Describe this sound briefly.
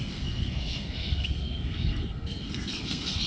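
Birds chirping and twittering in short, scattered calls over a low steady rumble.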